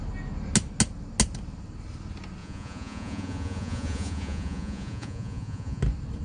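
Sharp plastic clicks and knocks as a dash camera mount is handled and fitted onto a car's rear-view mirror stem: three quick clicks about half a second in, a few lighter ones later, over a steady low rumble.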